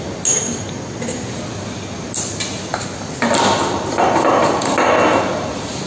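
Laboratory glassware clinking and knocking as it is handled: a single light clink, then a quick run of about half a dozen taps and clinks with brief ringing, the loudest near the end.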